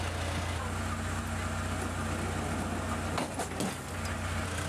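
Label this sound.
engine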